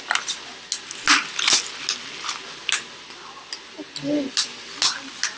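Two small children clapping their hands: a run of sharp hand claps, unevenly spaced at about two to three a second.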